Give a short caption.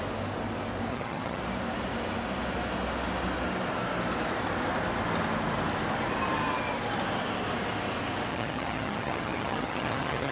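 Steady street traffic noise, with vehicle engines running low, and faint voices of people.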